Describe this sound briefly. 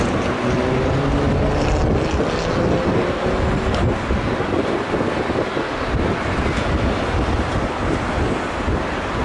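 Steady motorway traffic noise from passing vehicles, with wind buffeting the microphone.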